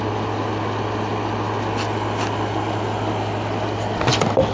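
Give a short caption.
A plastic glue bottle being handled.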